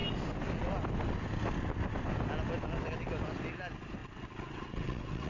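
Steady rumble of wind buffeting the microphone together with a vehicle engine running, recorded from a moving vehicle keeping pace with the cyclists. The rumble eases briefly past the middle.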